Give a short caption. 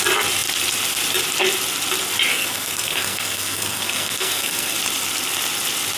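Sliced onions sizzling steadily in hot oil in a nonstick kadai, stirred with a spatula that scrapes against the pan now and then.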